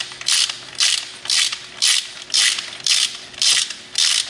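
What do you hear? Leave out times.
Ratchet wrench with a 13 mm socket clicking in short bursts as nuts are undone.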